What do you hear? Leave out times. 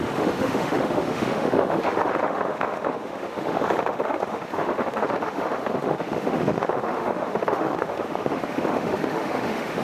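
Hitachi Zaxis hydraulic excavator working under load as it digs soil and swings to load a dump truck, its diesel engine and hydraulics making a loud, steady machine noise throughout.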